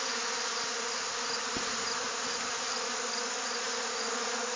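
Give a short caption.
Many honey bees buzzing in a steady, dense hum at a hive entrance during robbing, with robber bees and the hive's defenders tussling at the entrance.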